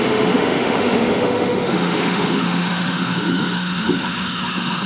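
Steady engine and road noise of a moving bus heard from inside the passenger cabin, with a low steady hum under it and a higher whine that fades out about two seconds in.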